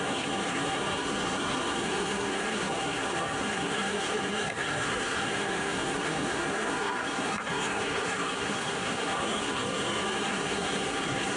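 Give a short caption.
A long spatula stirs mutton chunks in broth in a large metal cooking pot, knocking against the pot a few times. Under it runs a steady mechanical hum.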